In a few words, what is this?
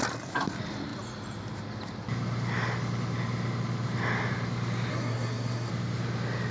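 miniature locomotive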